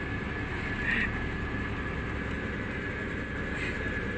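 Fishing boat's engine running with a steady low rumble and a faint, steady high whine over it.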